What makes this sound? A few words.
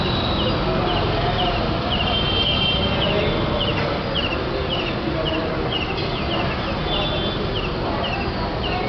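chirping call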